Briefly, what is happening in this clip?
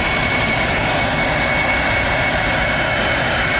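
Boeing 777-300ER taxiing past at close range, its GE90-115B turbofan engines running at low taxi power.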